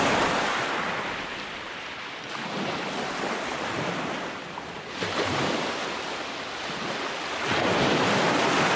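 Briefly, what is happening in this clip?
Sea surf breaking and washing up a sandy beach, the noise swelling and falling away in several surges, with wind buffeting the microphone.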